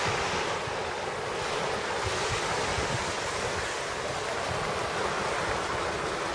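Small waves washing steadily onto a pebble shore, with wind buffeting the microphone in a low, fluttering rumble.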